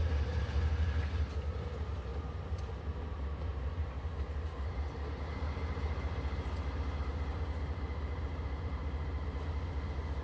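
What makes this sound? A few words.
freight train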